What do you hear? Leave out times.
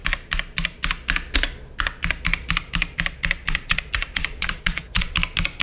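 Stock Drop CTRL mechanical keyboard with Kailh Speed Silver linear switches being typed on.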